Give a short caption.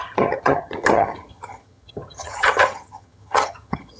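Plastic parts of a Mercedes-Benz E-Class LED headlight being worked apart by hand: irregular clicks, knocks and scraping as a white plastic clip is pushed in and a black plastic inner-mount bracket is pried and pulled out.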